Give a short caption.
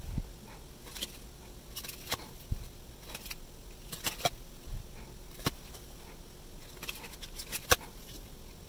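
Hands handling foil trading cards and punch-out cardboard tokens: scattered small clicks and taps.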